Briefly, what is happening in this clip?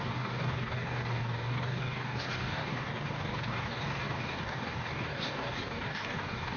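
Truck diesel engine running steadily with a low rumble.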